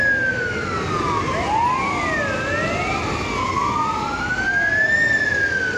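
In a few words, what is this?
ambulance siren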